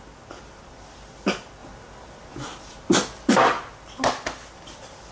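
A person coughing and spluttering on a mouthful of dry cinnamon powder: a handful of short, harsh bursts, the loudest about three and a half seconds in.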